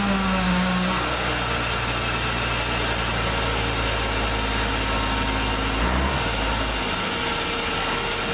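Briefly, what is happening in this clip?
Band sawmill running as a large meranti log is fed through the blade.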